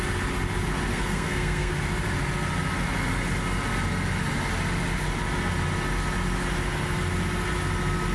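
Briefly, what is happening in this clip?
Passenger ferry's engines running steadily under way.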